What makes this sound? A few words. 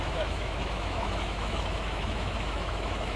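river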